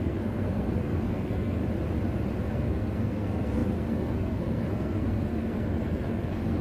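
Steady low rumble of background noise at an even level, with no distinct events.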